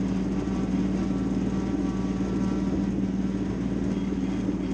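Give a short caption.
Mahindra tractor's diesel engine running steadily at working speed while pulling a brush hog through tall grass.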